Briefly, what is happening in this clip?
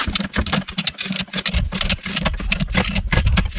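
Rapid, irregular clicking and tapping: a dense run of light clicks over a low steady hum.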